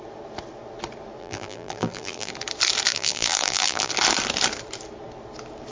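A stack of glossy foil hockey trading cards being flipped through by hand, the cards clicking and sliding against each other. A few light scattered clicks come first, then a busier stretch of clicking and rustling about three to five seconds in.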